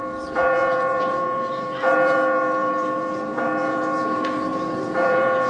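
A single church bell tolling slowly, struck about once every second and a half, each stroke ringing on and fading before the next: four strokes on the same note.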